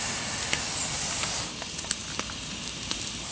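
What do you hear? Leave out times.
Wood campfire burning with a steady hiss.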